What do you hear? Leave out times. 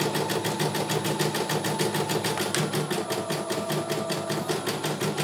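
CNY E900 computerized embroidery machine stitching a design.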